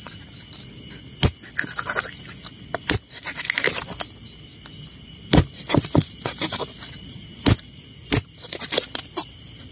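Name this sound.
knife chopping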